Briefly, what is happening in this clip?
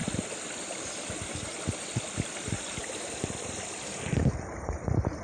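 Outdoor ambience beside a shallow flowing stream: a steady rush of water under a high, steady drone.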